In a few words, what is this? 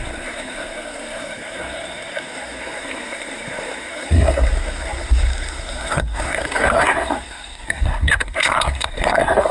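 underwater water rush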